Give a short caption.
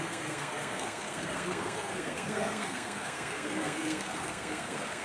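Steady rainfall, an even hiss that goes on without a break.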